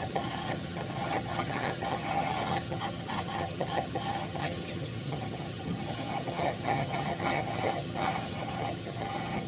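Pencil point scratching over the painted surface of a box in many short, irregular sketching strokes, faint and scratchy.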